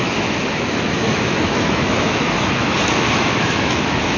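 Diesel engine of a coach bus running steadily as the bus moves slowly past close by.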